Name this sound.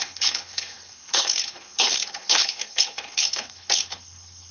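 ratchet wrench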